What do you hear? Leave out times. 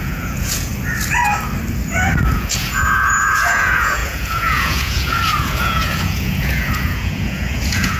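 Crows cawing repeatedly.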